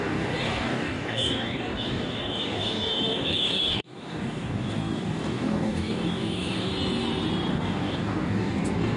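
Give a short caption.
Steady road traffic noise along a busy city street.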